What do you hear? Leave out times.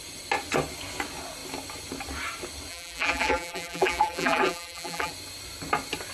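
Spatula stirring a pressure cooker packed with goat trotters: irregular clacks and scrapes as the bones knock against the metal pot, bunched in quick runs with the strokes.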